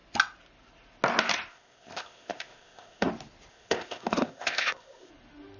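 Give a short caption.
Tabletop handling noises: plastic food containers being handled and set down, and a metal spoon clinking and scraping in a ceramic bowl, as a string of irregular clicks, knocks and short scrapes in clusters.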